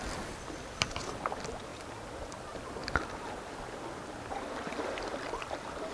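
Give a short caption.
Small waves lapping against a rocky lake shore, a low steady wash.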